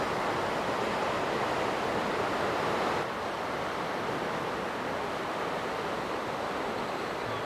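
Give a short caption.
Steady sea noise of waves washing against rocky shore, with wind on the microphone.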